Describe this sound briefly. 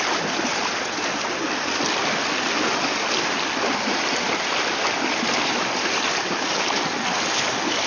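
Fast-flowing floodwater rushing steadily over a flooded field, with splashing from legs wading through the current.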